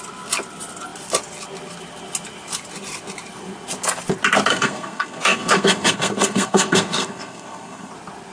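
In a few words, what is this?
can opener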